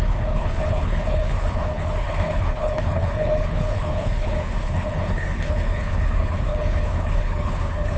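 Stadler FLIRT ER160 electric multiple unit running, heard from inside the carriage: a steady low rumble with a constant whine held at one pitch.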